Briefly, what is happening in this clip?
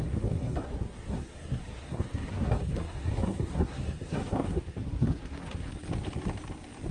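Mountain bike riding fast down a dirt trail, heard from a camera on the handlebar: wind buffeting the microphone, tyres rumbling over the damp dirt, and a steady run of knocks and rattles as the bike goes over bumps.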